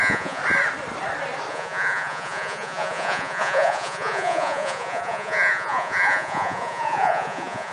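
Harsh bird calls repeated several times, some in quick pairs, over faint background voices.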